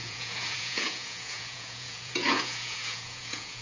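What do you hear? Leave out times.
Lumpia filling sizzling as it stir-fries in a metal wok.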